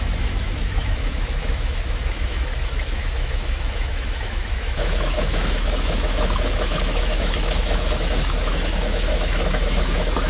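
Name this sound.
water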